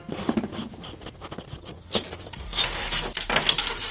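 Cables and wiring parts being handled: scraping and rustling, with a sharp click about two seconds in and a louder stretch of rustling shortly after.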